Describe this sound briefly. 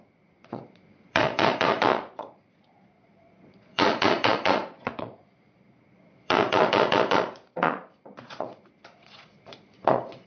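Chisel being struck with rapid mallet taps, chopping the waste out from between dovetail pins in a beech board.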